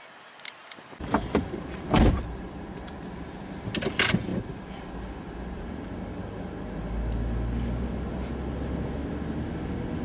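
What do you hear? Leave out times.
Road noise inside a moving vehicle: a steady low rumble of tyres and engine on a road covered in hail slush and meltwater.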